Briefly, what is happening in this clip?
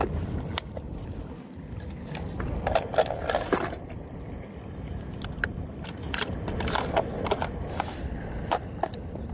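Handling noise from a body-worn camera: cloth rubbing and scraping over the microphone, with irregular knocks and clicks over a constant low rumble.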